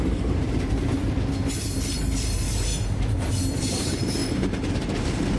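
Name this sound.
diesel locomotive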